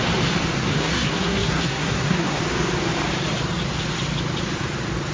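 Steady low outdoor rumble, with faint, quick, high insect ticking coming in after about four seconds.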